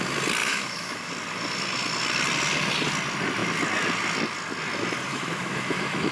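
Engine of a lifted Chevy Suburban monster truck on tractor tires running steadily as it drives through standing water, with a hiss and splash of water churned up by the tires that swells a second or so in and again about two and a half seconds in.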